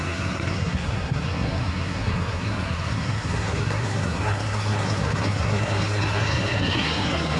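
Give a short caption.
Heavy diesel truck engine running steadily with road noise, heard from the cab while driving slowly.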